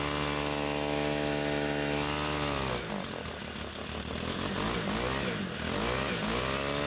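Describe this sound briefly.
Stihl FS-111 string trimmer's small 4-MIX engine running at high throttle, its revs sagging and picking back up several times. It is running rough because leaked fuel has soaked the air filter; pressing the primer is meant to raise its power.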